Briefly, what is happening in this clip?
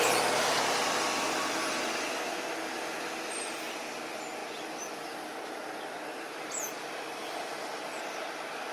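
A motor vehicle passing.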